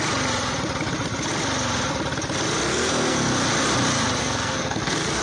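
Modified single-cylinder small engine with a cone air filter running and being revved by hand at the throttle lever, its speed rising and falling a few times. A strong-sounding run with instant throttle response.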